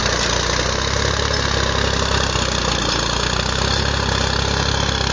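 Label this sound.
tractor engine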